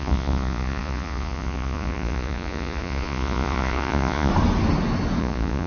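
Car on the road: steady road and engine rumble that swells about three and a half seconds in, then turns abruptly louder and deeper near the end.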